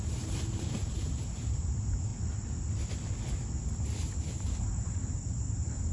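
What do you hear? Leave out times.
Insects trilling steadily in a high, unbroken tone, with scattered faint rustles in dry leaf litter where the hens are scratching and walking.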